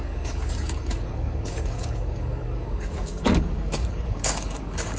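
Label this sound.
car door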